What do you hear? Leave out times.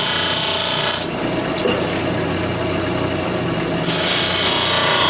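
Bench grinder wheel grinding a mild steel lathe tool blank, a loud rasping hiss while the steel is pressed to the wheel as the side rake is cut.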